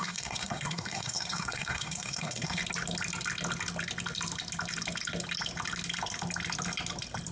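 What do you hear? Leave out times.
Tap water running and splashing onto the floor of a stainless steel sink, a steady spattering hiss.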